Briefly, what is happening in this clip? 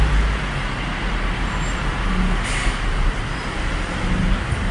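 Street traffic.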